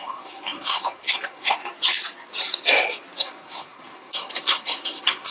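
Close-up chewing and biting of a long chili-coated latiao (spicy gluten strip): an irregular run of short mouth clicks, several a second.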